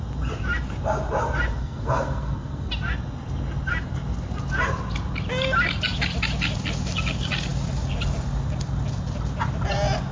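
Backyard chickens clucking and calling, with a quick run of repeated calls about five and a half seconds in and another call near the end.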